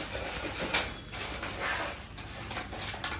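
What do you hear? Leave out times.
Scattered knocks, clicks and rustling as items and packaging from a freshly opened parcel are handled.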